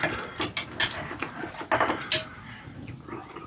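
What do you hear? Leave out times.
Spoons and chopsticks clinking and scraping against ceramic bowls in scattered sharp clicks, with chewing of curry rice between them.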